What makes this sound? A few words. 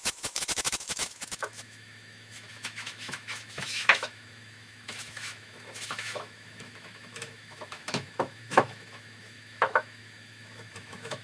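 sandpaper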